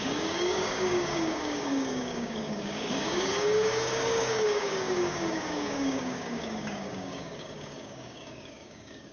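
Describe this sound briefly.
Angle grinder's universal motor running through an SCR speed controller, its speed changed by the knob.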